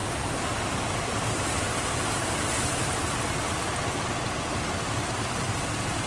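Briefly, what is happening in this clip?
Steady din of breaking surf mixed with the low rumble of fishing boats' engines running hard as they push out through the waves.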